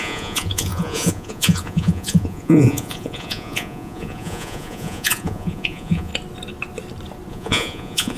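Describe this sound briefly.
Close-miked eating sounds: wet chewing, lip smacks and squishes of sauce-covered seafood boil being eaten by hand.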